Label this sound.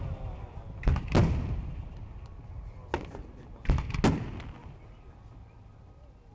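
fireworks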